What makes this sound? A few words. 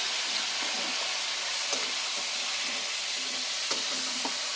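frying food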